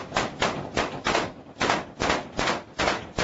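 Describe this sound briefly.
Rapid gunfire.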